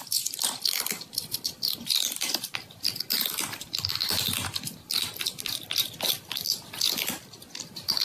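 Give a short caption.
A cat chewing with its mouth open.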